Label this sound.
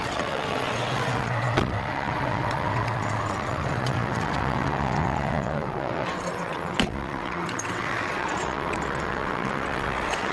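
car interior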